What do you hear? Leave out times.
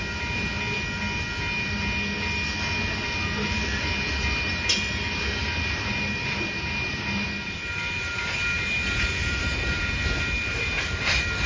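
Freight train of covered hopper cars rolling past: steady rumble and clatter of steel wheels on the rails.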